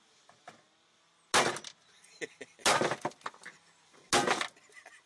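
Three hard hammer blows, about a second and a half apart, smashing the large electrolytic capacitors on an inverter's circuit board. Each is a sharp crack with a brief ringing of the metal case.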